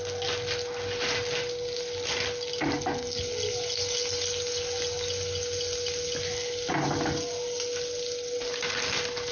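Butter melting and sizzling in a hot nonstick pan, a fine steady hiss. A steady high hum sits underneath, and there are a couple of brief knocks, one about two and a half seconds in and one about six and a half seconds in.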